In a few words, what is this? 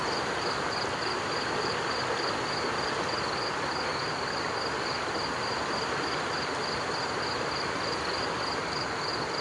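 insect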